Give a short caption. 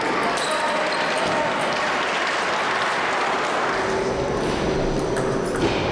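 Table tennis ball clicking off rubber paddles and bouncing on the table in rallies, with the chatter of many voices echoing in a large sports hall throughout.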